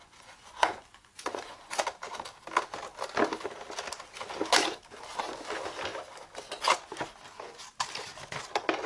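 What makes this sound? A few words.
cardboard box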